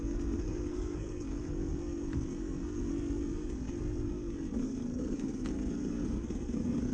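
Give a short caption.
Dirt bike engine under way, revving up and easing off again and again as the throttle is worked along the trail, with several brief drops in revs.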